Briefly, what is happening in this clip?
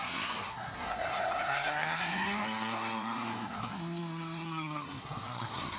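Drift car's engine revving hard, its pitch climbing and falling repeatedly as the throttle is worked.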